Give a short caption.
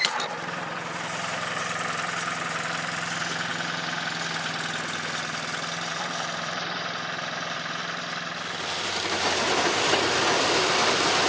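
Diesel engine of a narrow-gauge rail vehicle running steadily.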